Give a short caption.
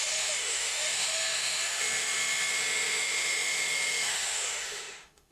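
Electric power drill boring into the mounting post for an EV wall charger. It speeds up with a rising whine and holds steady.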